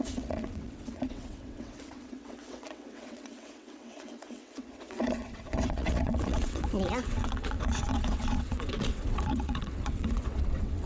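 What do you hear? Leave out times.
Handling noise of a plastic-wrapped sleeper sofa being carried: scattered knocks, rustles and footsteps.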